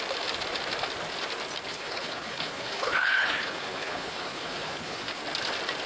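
Steady rain during a thunderstorm, with drops ticking close by. About two and a half seconds in, a brief high tone rises slightly over the rain.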